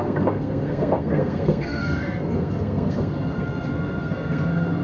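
Tram running along its track, heard from the driver's cab: a steady low rumble and rolling noise. A short high squeal comes about one and a half seconds in, and a thin steady whine sets in about three and a half seconds in.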